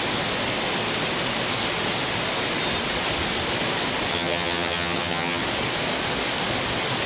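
A tall mountain waterfall falling down a rock face: a steady, even rush of water, heaviest in the treble.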